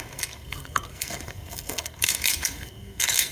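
Small clicks and rattles of a pistol being reloaded by hand. Sharper, louder clicks come in a cluster about two seconds in and again just before the end, as the magazine goes home.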